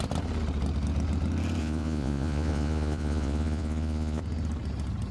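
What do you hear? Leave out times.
An old single-cylinder-style motorcycle engine catches with a sharp onset, runs steadily and fades as the bike pulls away.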